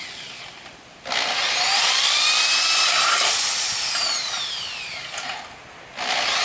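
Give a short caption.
Corded electric drill boring a series of holes through sheet metal.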